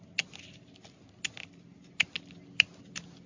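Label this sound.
slime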